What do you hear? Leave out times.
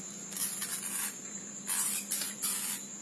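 A young Asian leopard cat hissing in repeated short bursts. Behind it run a steady high-pitched whine and a low hum.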